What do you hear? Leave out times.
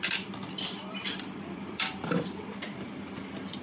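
Scattered light clicks and taps.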